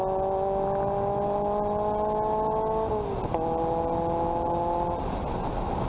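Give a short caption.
2007 Lotus Elise's Toyota 1ZZ 1.8-litre four-cylinder engine accelerating on track, heard from a bumper-mounted camera over heavy wind and road rumble.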